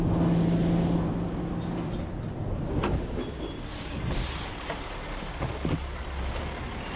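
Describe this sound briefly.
Garbage truck at work.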